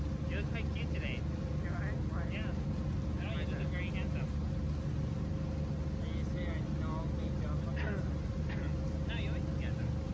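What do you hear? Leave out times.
Passenger ferry's engine droning steadily with a low hum, with short bursts of voices over it now and then.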